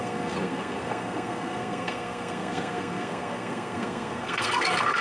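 Steady hum and hiss in the room. About four and a half seconds in comes a short clattering burst as the slide projector changes slides.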